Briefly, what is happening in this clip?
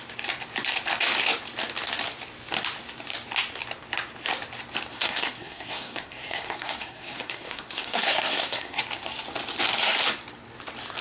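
Shiny gift-wrapping paper crinkling and ripping in irregular bursts as a German shepherd tugs it off a present with its teeth.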